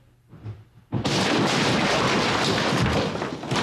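A man crashing through a wall during a stunt: a sudden loud crash about a second in, followed by continuous clattering and rushing noise of breaking wall material and falling debris.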